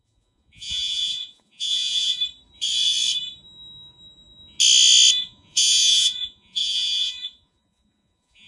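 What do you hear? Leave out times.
Fire alarm horn-strobes (System Sensor SpectrAlert Advance P4R, Wheelock MT and an FCI multitone horn-strobe) sounding the temporal-three evacuation pattern: three short horn blasts, a pause.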